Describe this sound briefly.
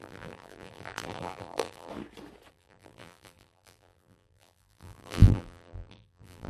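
Scattered handling noises. A few faint clicks.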